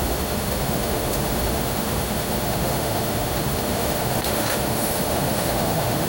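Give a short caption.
Experimental G1 generator running faintly and steadily.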